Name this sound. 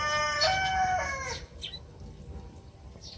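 rooster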